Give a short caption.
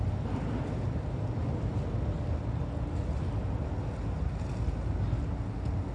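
Wind buffeting the microphone, with choppy sea water lapping, over a low steady rumble.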